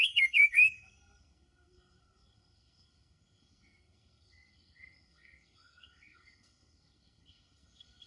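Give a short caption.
White-rumped shama calling.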